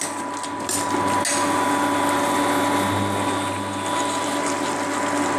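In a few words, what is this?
pot and spoon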